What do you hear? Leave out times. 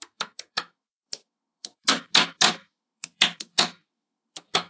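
Small magnetic balls clicking sharply as slabs of them are snapped onto a growing structure, in quick runs of clicks with short pauses between.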